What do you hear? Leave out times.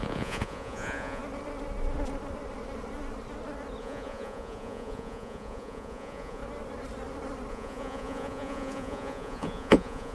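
Honeybees humming steadily over an open hive during an inspection, a drone that holds level throughout.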